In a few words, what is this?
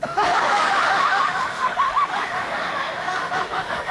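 laughter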